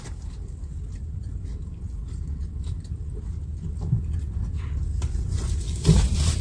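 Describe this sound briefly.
Someone picking at and eating fried batter crumbs from a takeout container: scattered small crunches, crackles and rustles.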